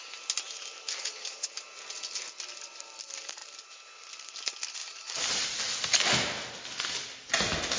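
Bubble wrap and plastic packaging crinkling and crackling as a device is unwrapped by hand, becoming louder rustling about halfway through as the wrapping is pulled free.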